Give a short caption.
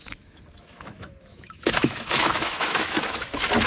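A caught bluegill being put into a cooler on an aluminum jon boat. A few light clicks.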